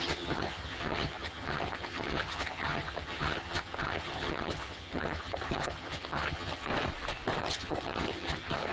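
Footsteps of one person walking on a dirt and gravel track, each step a short crunch.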